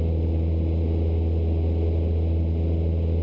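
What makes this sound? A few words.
airplane engine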